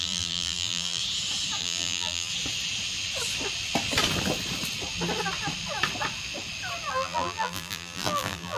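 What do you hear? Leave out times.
Chickens clucking over a steady, pulsing high insect drone, with a few sharp knocks.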